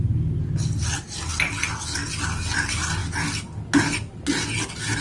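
Steel spoon stirring a thin buttermilk mixture in a bowl: faint, uneven scraping strokes of the spoon against the bowl, with a couple of slightly louder scrapes near the end.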